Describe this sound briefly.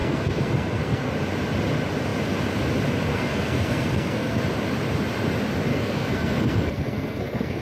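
Sea waves washing onto the shore in a steady rushing noise.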